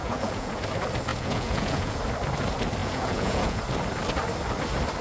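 A passenger train running along the line, heard from an open coach window: a steady rumble of wheels on the rails mixed with wind rushing past, with a few faint clicks.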